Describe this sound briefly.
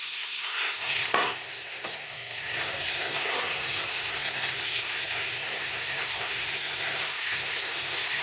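Running water pouring steadily, with a low steady hum beneath.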